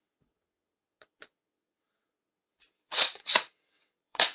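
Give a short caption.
Worker Seagull spring-powered foam dart blaster, fitted with a 210 mm barrel and 250 mm spring, being primed and fired repeatedly.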